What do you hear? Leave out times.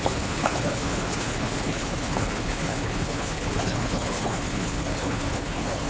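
Outdoor street ambience of car engines idling with a steady low hum, under indistinct voices.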